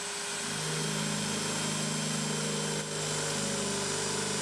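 DeWalt DCD709 cordless compact hammer drill running in plain drilling mode at its high second speed, a 13 mm metal drill bit cutting into a square steel tube. The motor runs with a steady whine and dips briefly about three seconds in.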